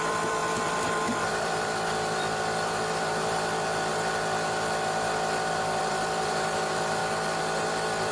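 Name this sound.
motor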